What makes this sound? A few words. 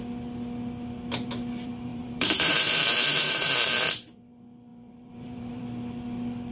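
welder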